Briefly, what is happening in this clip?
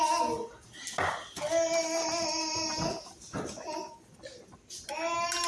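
A metal spoon clinking and scraping against a bowl and a loaf pan as ketchup glaze is spooned onto meatloaf.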